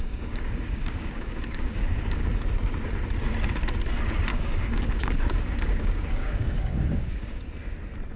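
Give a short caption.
Rurok Cordillera mountain bike descending a dirt trail: tyres rolling over the dirt with clicks and rattles from the bike, under heavy wind buffeting on the camera's microphone.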